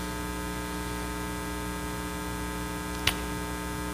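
Steady electrical mains hum with its evenly spaced overtones, and one short faint click about three seconds in.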